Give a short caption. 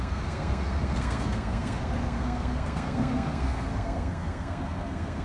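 Inside a city bus on the move: a steady low rumble of engine and road noise.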